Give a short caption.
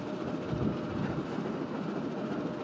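TEM2 diesel-electric shunting locomotive running steadily as it rolls slowly past: a continuous, even engine rumble with a faint steady tone on top.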